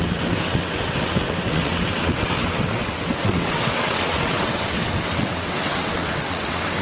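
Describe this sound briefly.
Wind rushing over the microphone on a moving ferry's open deck, mixed with the churn of water in the ship's wake.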